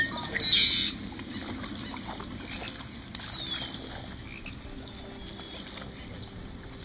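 Outdoor pondside ambience at dusk. A bird gives quick, falling high chirps in the first second, then one more falling whistle about three seconds in, over low steady background noise.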